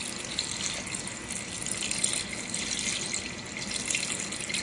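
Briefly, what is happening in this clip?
Water poured from a plastic pitcher into a large aluminium pot of chicken and broth.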